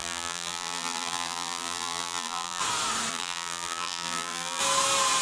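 Small electric motors driving moving kinetic sculptures, whirring steadily with faint whining tones that slide up and down in pitch. Two short sharp clicks come about three and four seconds in.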